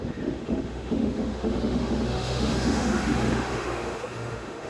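Passenger train running, heard from an open coach door: a regular clatter of wheels over rail joints over a steady low rumble. A rush of wind rises about halfway through, and the rumble fades near the end.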